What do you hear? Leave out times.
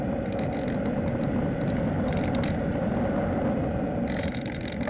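A radio-controlled model airplane in flight, heard from its on-board camera: the motor and propeller drone steadily while wind rushes over the microphone. A thin high whine rises and fades several times.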